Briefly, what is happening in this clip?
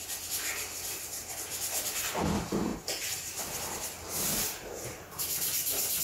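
Black Sharpie marker scribbling rapidly back and forth on paper over cardboard, colouring in a solid area. The strokes come in stretches.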